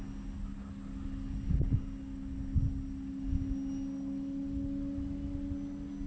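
Steady low hum of the FMS Ranger 1.8m RC plane's electric motor and propeller flying at a distance, with wind buffeting the microphone in short thumps, the strongest about one and a half seconds in.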